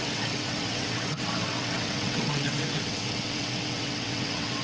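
Steady running noise of reef aquarium pumps and circulating water, with a low steady hum underneath.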